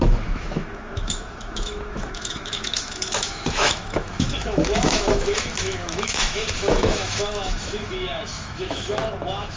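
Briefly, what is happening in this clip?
Hands tearing the plastic wrap off an Upper Deck The Cup hockey box and handling its metal tin. Crinkling and tearing wrapper with many sharp, irregular clicks and knocks.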